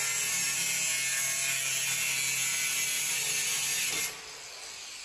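A handheld cutoff wheel cutting into metal on a car's underside: a steady, high grinding over a low motor hum. About four seconds in it comes off the metal and runs on more quietly.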